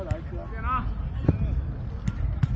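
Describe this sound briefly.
Sharp thuds of a jokgu (foot volleyball) ball being kicked and bouncing, several separate hits during a rally, with players' short shouted calls.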